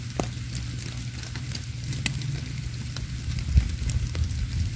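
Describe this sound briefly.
Snow falling in a woodlot: a steady soft hiss of flakes landing, with many tiny irregular ticks as they strike the stone, leaves and ground.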